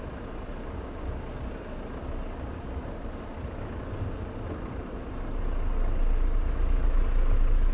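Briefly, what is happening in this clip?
Jeep 4x4 driving slowly down a rough dirt trail, its running and jolting picked up by a mic outside on the vehicle.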